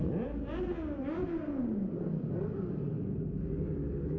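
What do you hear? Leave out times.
Kawasaki motorcycle engine, heard from the rider's seat at low speed.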